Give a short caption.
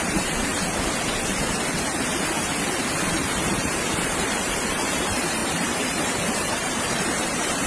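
Floodwater rushing through a street, a steady dense noise of churning water.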